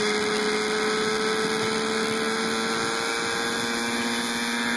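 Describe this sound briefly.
Nitro-powered RC helicopter with an MD 530 scale body: the glow engine and rotor run with a high, steady whine.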